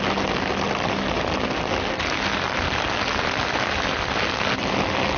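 Steady heavy rain falling on a flat concrete rooftop, a dense, even hiss of drops that swells a little in the middle.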